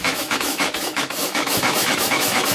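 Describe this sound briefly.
Pull-cord manual food processor worked with quick repeated pulls, its blades spinning and grinding cornflakes into crumbs.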